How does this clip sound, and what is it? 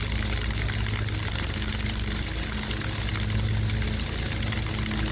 Sound effects > Objects / House appliances
WATRSpray-Samsung Galaxy Smartphone, MCU Water Hose, Soaker Mode Nicholas Judy TDC
A water hose spraying in soaker mode.